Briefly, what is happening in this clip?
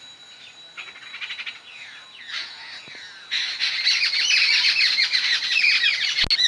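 Birds squawking.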